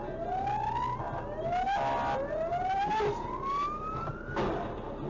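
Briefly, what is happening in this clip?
Three rising whines, the last the longest.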